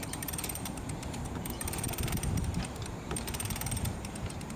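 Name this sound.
ratchet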